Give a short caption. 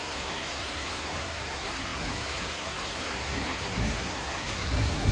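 Steady rain falling.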